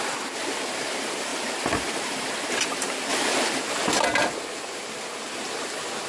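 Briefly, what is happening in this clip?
Steady rush of running water.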